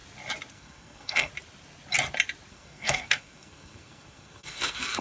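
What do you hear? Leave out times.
Georges Carette model 2317 toy vertical steam engine turned over by hand at its flywheel.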